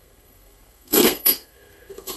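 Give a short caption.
Small metal pieces clinking on a hard surface.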